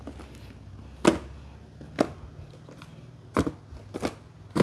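Small cardboard boxes holding batteries being set down and shuffled on top of cardboard power-tool cartons: five short, sharp knocks at irregular intervals.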